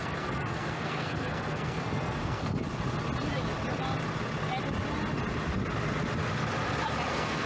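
Tow truck engine idling steadily, with indistinct talking and a short knock about two and a half seconds in.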